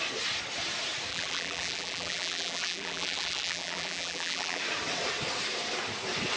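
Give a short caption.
A fire hose nozzle spraying a steady jet of water onto burnt debris: a continuous hiss with the spatter of water striking the pile, damping down what is left after a fire.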